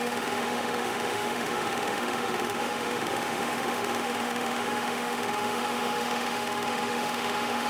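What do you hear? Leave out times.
8mm film projector running: a steady mechanical whir with a constant hum that does not change.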